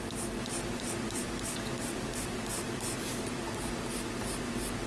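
Graphite pencil sketching on drawing paper: light, quick scratchy strokes, about four a second.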